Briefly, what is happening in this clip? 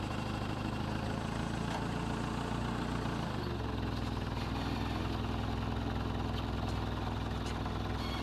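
An engine idling steadily.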